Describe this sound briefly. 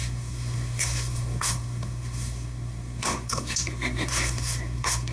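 A string of sharp knocks and clicks on a hard surface, irregularly spaced.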